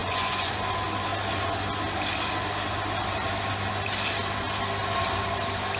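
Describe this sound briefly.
Automatic rotary-disc vial crimp capping machine running.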